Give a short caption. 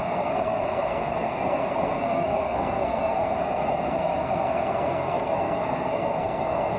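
Small blower-fed metal-melting furnace running with a steady rushing noise while aluminum is poured.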